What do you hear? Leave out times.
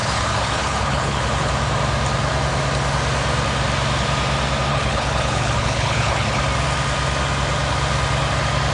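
A steady low engine drone with a faint steady high tone above it, unchanging throughout.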